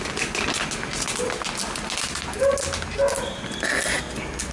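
Metallised anti-static shielding bag crinkling as it is handled and pulled open by hand: a string of irregular sharp crackles.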